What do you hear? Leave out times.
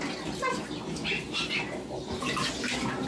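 Water sloshing and splashing in a steel bucket as hands rub and rinse wild mushrooms, in irregular short splashes.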